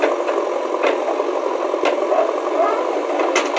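JCB backhoe loader's diesel engine running steadily as the rear bucket digs soil, with a few faint clicks about a second apart.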